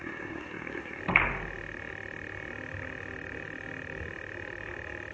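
One sharp click of carom billiard balls striking each other about a second in, over a steady high background hum.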